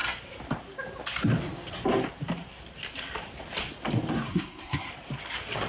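High-heeled footsteps on a hard floor, an irregular run of taps and knocks, with a couple of louder thuds about one and a half and two seconds in.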